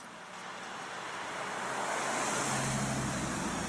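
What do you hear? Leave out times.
Audi performance car engines revving and accelerating in a string of short clips.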